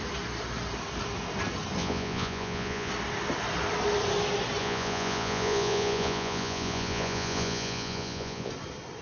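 Amtrak Cascades Talgo passenger cars rolling past on the rails: a steady rumble of wheels and cars with a faint squealing tone that swells in the middle. The sound fades from about seven and a half seconds in as the last car goes by.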